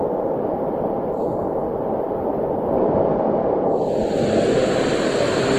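Steady rush of a waterfall's falling water, a dense even noise; its upper hiss is dulled at first and brightens about four seconds in.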